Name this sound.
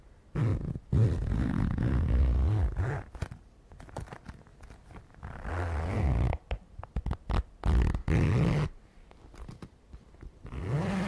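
zipper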